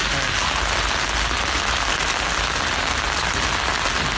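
Steady rain falling, with scattered sharp ticks of drops striking the umbrella just overhead.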